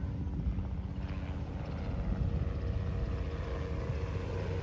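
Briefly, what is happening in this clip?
A moving vehicle's engine and road or water noise, a steady low rumble.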